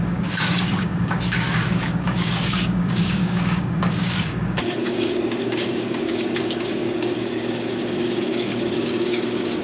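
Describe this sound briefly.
A scouring pad on a handled holder scrubbed back and forth over a commercial flat-top griddle's steel plate through a coat of grill cleaner: repeated rasping rubbing strokes.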